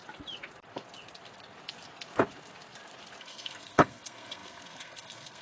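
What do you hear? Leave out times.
Large kitchen knife chopping raw chicken into pieces on a wooden chopping board.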